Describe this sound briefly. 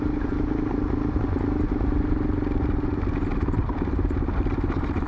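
Off-road vehicle engine running steadily as it drives along a gravel road, with rumbling road noise underneath.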